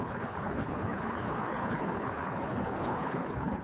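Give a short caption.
Semi-truck diesel engines running as the trucks pull slowly past.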